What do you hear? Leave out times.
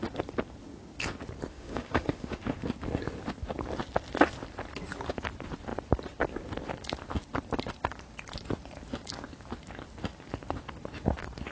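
Close-miked eating: chewing and wet mouth smacks as bread soaked in tomato sauce and soft white beans are eaten, with many small sticky clicks.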